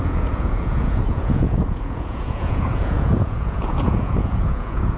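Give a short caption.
Steady wind rumble on the microphone of a camera mounted on a moving road bike, mixed with road and car traffic noise.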